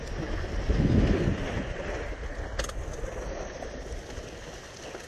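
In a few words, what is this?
wind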